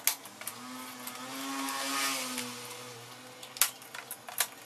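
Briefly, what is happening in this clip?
Scattered sharp clicks and snaps of plastic casing and hand tools as an HP LP2475w LCD monitor's stand cover, bezel and back cover are pried and lifted off.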